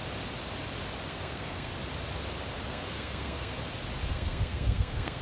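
Wind rushing through the leaves of a tree's crown, a steady hiss that sounds like a running river. From about four seconds in, gusts rumble on the microphone.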